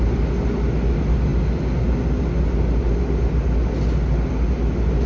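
Interior running noise of a Keio 5000-series electric train: a steady, even low rumble with no break or change.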